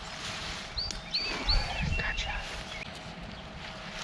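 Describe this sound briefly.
Birds calling in short, high whistled notes, in two spells.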